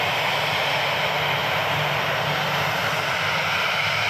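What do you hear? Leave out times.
Jet airliner's engines running steadily at low power as it taxis.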